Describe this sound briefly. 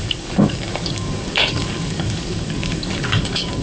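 Battered quail eggs (kwek kwek) sizzling and crackling in shallow oil in a frying pan. Metal tongs click sharply a few times as pieces are turned and lifted out.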